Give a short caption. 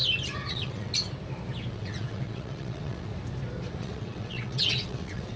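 Budgerigars chirping.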